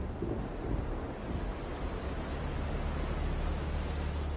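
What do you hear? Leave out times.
Heavy rain fading in.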